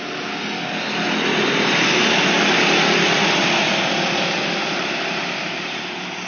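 A pack of Micro-D race cars' small engines running hard, accelerating off the green-flag start. The sound swells as the field passes close by about two to three seconds in, then fades as the cars pull away.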